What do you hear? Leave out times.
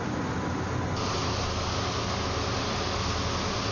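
Loud, steady mechanical drone with a low hum under a rushing hiss, like heavy machinery running.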